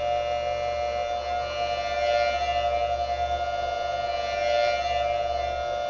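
3D-printed mini Thunderbolt tornado siren running on its blower, its chopper sounding a loud, steady siren tone made of two close notes.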